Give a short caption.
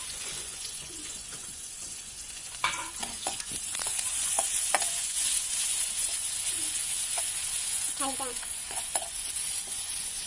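Eggs frying and being scrambled in hot oil in a steel wok.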